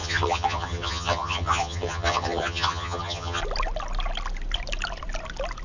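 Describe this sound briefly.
Running water trickling and gurgling without a break, full of small bubbly plops and splashes.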